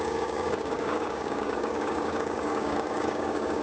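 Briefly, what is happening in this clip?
Yamaha YZR-M1 MotoGP bike's crossplane inline-four engine, just started with an external starter, running at a steady fast idle.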